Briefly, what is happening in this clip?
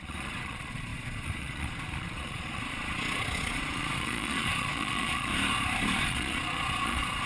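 Dirt bike engine running under the rider, revving up and down over rough trail.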